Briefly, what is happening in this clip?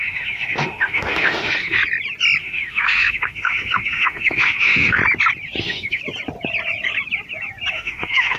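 A flock of 16-day-old broiler chicks peeping continuously, a dense chorus of high cheeps, with a few soft knocks.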